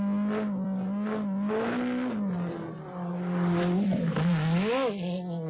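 Group B rally car engine running hard at high revs, its pitch rising and falling with throttle and gear changes. A little past the middle the revs drop sharply, then climb again.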